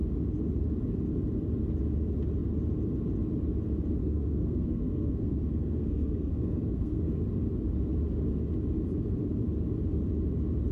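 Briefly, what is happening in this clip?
Cabin noise inside a Boeing 737-800 in its climb after takeoff: its CFM56-7B turbofan engines and the airflow make a steady, deep rumble.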